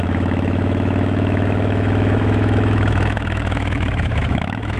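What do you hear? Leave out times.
Harley-Davidson V-twin motorcycle engine running under way.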